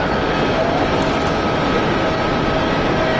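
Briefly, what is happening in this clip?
Airbus A350-900's Rolls-Royce Trent XWB turbofan engines at taxi idle: a steady rush with a whine of several steady tones over it.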